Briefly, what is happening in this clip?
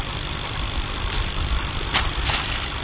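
Low wind rumble on the microphone.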